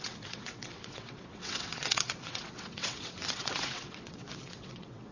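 Paper pages of a book being leafed through and rustled while searching for a passage, with the busiest bursts of rustling about one and three seconds in.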